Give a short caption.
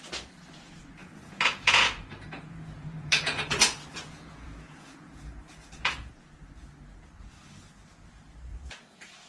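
Metal tool work on a bicycle's bottom bracket as it is taken apart to get at the bearing.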